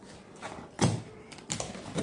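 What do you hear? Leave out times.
A cardboard parcel being slit open with a snap-off box cutter: irregular sharp scrapes and rips as the blade cuts through packing tape and cardboard, and the flaps are pulled back.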